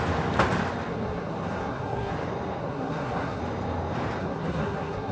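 Cabin noise inside a Nova Bus LFS city bus on the move: steady engine and road noise, with a single sharp knock about half a second in.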